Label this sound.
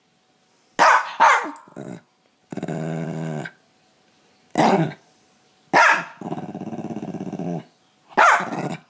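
dog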